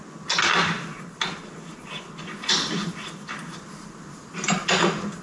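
A handful of short metallic clicks and knocks, spaced unevenly, as small parts of a filter head are handled and fitted together at a bench vise.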